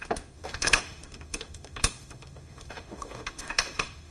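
Light, irregular metal clicks and knocks as an intercooler and its loosely bolted brackets are shifted and lined up against a side-by-side's roll bar. There are about six sharp clicks, the strongest about one and two seconds in.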